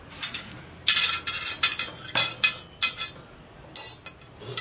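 Metal cutlery and dishes clinking: several sharp, short clinks about a second apart as a meal is set out and served.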